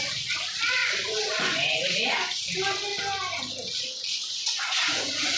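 A hose jet spraying water over an elephant's back and splashing onto wet concrete: a steady hiss under people's voices talking.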